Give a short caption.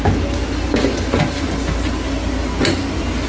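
Hong Kong egg waffle iron being handled: several sharp metal knocks and clanks.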